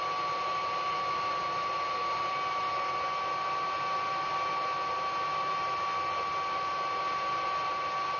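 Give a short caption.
Classic Kirby upright vacuum cleaner's motor and fan running at full speed with a steady high-pitched whine. The nozzle is sealed onto an airflow test box, and the machine is drawing air through a HEPA bag conversion.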